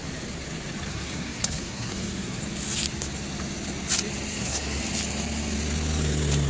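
Low rumble of road traffic that swells near the end, with two short sharp clacks of gear being handled: a portable power station and small solar panel lifted out of a car boot.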